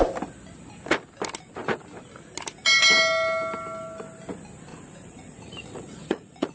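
Cardboard toy box being handled, giving a string of short knocks and taps. About two and a half seconds in comes the loudest sound, a bright bell-like ring that dies away over about a second and a half. A steady high hiss runs underneath.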